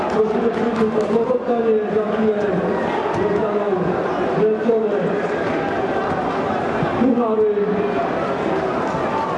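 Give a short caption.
Football supporters chanting together in the stands: many voices singing long held notes in repeated phrases, over general crowd noise.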